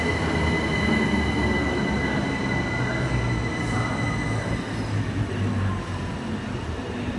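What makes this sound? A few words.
electric train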